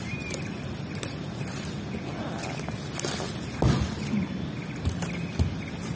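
Dry leaves and twigs rustling and crackling, with scattered sharp clicks and one louder crack about three and a half seconds in.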